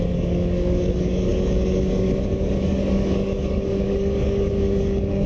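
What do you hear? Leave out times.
Suzuki Bandit's inline-four engine pulling along at riding speed.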